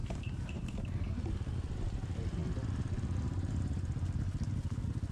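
Motor scooter engine running as it approaches, a low steady drone that grows louder.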